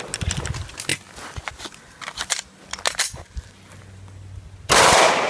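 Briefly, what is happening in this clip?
9 mm Glock pistol firing single shots, nine in all.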